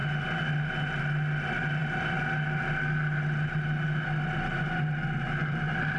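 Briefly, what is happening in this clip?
Monster truck engine running steadily at a low, even speed, heard close up from the chassis, with no revving.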